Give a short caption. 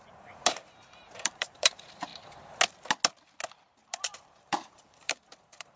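Rattan swords striking shields and steel armour in SCA armoured combat: about twenty sharp wooden cracks and clacks at irregular spacing, some coming in quick pairs and triples.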